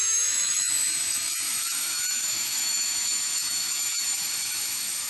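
CH-47 Chinook's turbine engine start-up: a high whine that slowly rises in pitch as the turbines spool up.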